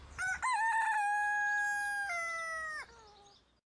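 A rooster crowing once: one long call that rises at the start, holds steady, then steps down and breaks off about three seconds in.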